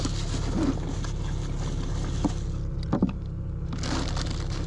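Knocks and plastic rustling as fish and a can are handled in a foam cooler, with a few sharp taps about a second in, then at two and three seconds. A steady low rumble runs underneath.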